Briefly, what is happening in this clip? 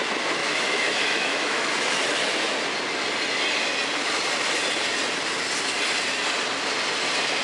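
Double-stack intermodal freight cars of a Florida East Coast Railway train rolling past at steady speed: a continuous rumble of steel wheels on the rails, with a faint, wavering high squeal.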